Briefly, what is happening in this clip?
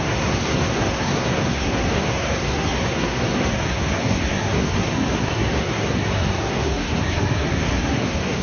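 Waterfall cascading over rocks.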